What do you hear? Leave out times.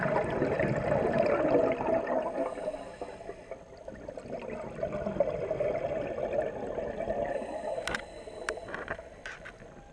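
Scuba diver breathing underwater through a regulator.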